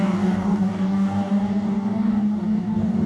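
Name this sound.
race car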